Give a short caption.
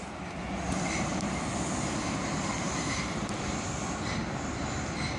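MetroValencia electric metro train running along the track in a cutting: a steady rumble of wheels on rails, with faint high squeals as it takes the curve.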